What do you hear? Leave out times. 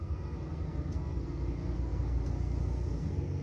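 Mercedes-Benz Citaro city bus engine running with a steady low rumble.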